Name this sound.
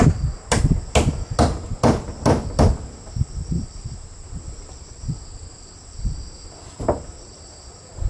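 hammer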